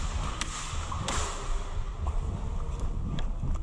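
Rumble and rustle of a player's gear and clothing moving against a helmet-mounted action camera, with a few sharp clicks scattered through it.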